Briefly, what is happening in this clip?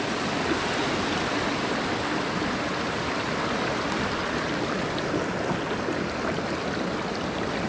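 Small mountain creek rushing over rocks and riffles: a steady, even flow of water.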